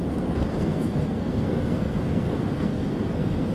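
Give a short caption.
Steady low roar of an Airbus A320-200's jet engines and rushing air, heard from inside the passenger cabin as the jet climbs out after takeoff.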